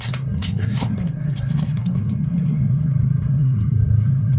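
Light metallic clicks and clinks of a GM 2.2L Ecotec's lower timing chain being handled and fed around its sprockets, busiest in the first second or so, over a steady low hum.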